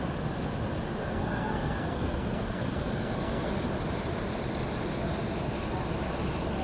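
Steady low rumble and water wash of a motor yacht cruising past, with wind on the microphone.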